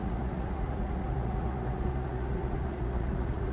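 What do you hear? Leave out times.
Steady drone of a lorry's engine and tyre noise heard inside the cab while cruising on the motorway.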